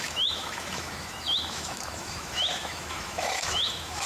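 A short, high call that sweeps upward repeats about once a second at a very even pace. Water sloshes and splashes near the end.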